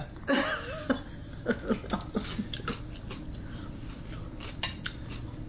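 A short throaty vocal burst about half a second in, then a run of light clicks and crunches from a fork on a plate and a mouthful of lettuce salad being bitten and chewed.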